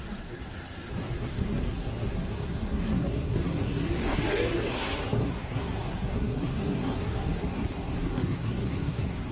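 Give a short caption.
Wind buffeting the microphone over steady rolling road noise while riding along a street.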